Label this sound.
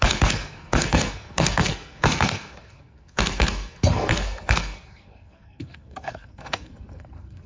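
rifle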